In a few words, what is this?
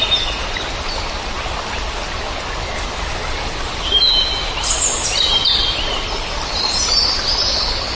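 birds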